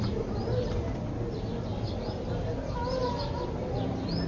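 European goldfinches giving short, high chirping calls at irregular intervals, a few each second, with a couple of lower sliding notes about three seconds in, over a steady low hum.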